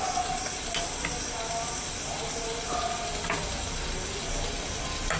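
Soft wet stirring of thick curd with chopped tomato, a plastic spoon working it in a bowl, broken by three light clicks about one, three and a half and five seconds in.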